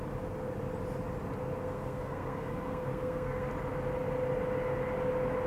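Distant vehicle approaching: a low rumble slowly growing louder under a steady mid-pitched hum.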